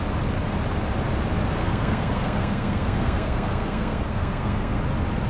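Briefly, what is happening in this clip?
Queen of Capilano ferry under way: a steady low drone from the engines with the rush of propeller wash churning the water astern.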